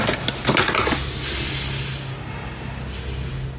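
Granulated sugar being poured into a bowl of ginger and water: a soft, high hiss that fades out about two seconds in, preceded by a few light clicks and taps.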